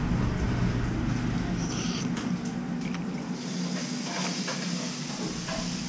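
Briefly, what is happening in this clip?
Steady low hum of a small eatery.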